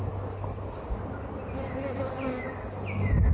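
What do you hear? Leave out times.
Honeybee swarm buzzing.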